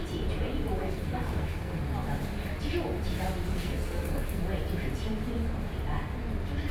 South Station Road, Shanghai - In the convenience store inside
In the convenience store inside, Radio program sound, Voice prompts to enter the store when, Binaural recording, Zoom H6+ Soundman OKM II